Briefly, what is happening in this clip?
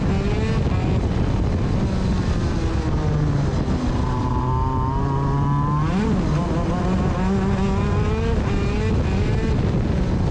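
Onboard sound of a 125cc KZ two-stroke shifter kart engine at racing speed, the revs falling away into corners and rising again on the straights, with three sharp jumps in pitch through gear changes. The clutch is dragging, which the driver says cost about half the engine's power and overheated it.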